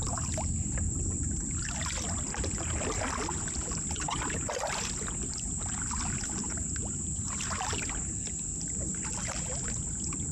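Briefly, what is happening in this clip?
Kayak paddle blades dipping and splashing in slow river water, with drips off the blades.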